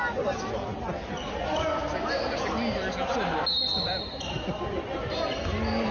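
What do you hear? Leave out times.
A basketball dribbled on a hardwood gym floor during a game, repeated low bounces in a large, echoing hall, with spectators talking.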